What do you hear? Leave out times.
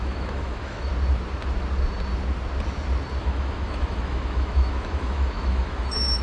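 Wind rumbling steadily over a GoPro action camera's microphone with its wind reduction switched off, during a bicycle ride.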